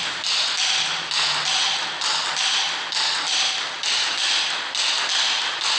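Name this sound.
table tennis ball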